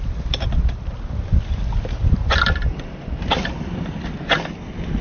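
Ferro rod struck with a striker to throw sparks onto a fire lay: short, sharp rasping scrapes, three strong ones about a second apart in the second half, with a couple of lighter ones near the start. Low wind rumble on the microphone underneath.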